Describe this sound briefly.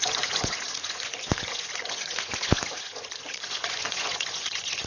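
A dal puri deep-frying in hot oil.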